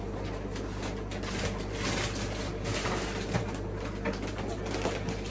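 Steady low hum of running pond equipment, with faint rustling and small clicks scattered throughout, as of a plastic fish bag being handled.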